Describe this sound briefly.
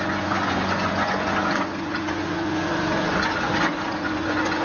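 Industrial tube ice machine running with a steady mechanical hum and whine.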